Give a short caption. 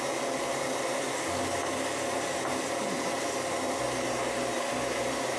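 Electric mixer running steadily, beating egg yolks and caster sugar until lightly fluffy, with a few light clicks.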